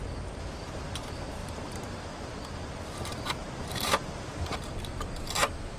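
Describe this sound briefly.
Scattered small metallic clicks and taps of hands working on the opened distributor and its points on a 1964 Ford F250 engine, over a steady background of insects chirping.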